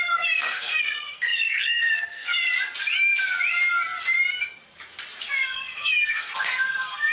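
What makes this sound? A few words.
cat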